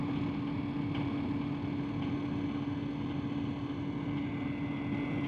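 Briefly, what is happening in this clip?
Diesel locomotive idling at standstill: a steady engine hum with a constant higher whine over it.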